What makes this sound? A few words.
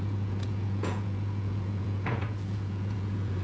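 spoon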